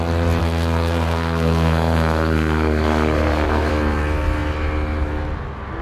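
Vintage racing snowmobile's two-stroke engine running hard as the sled races past close by, its pitch dropping as it goes by about two seconds in, then fading as it moves away.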